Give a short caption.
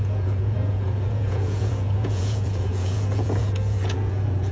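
Brother ScanNCut SDX1200 cutting machine running a scan: its motor feeds the cutting mat, with a piece of leather on it, steadily through the rollers.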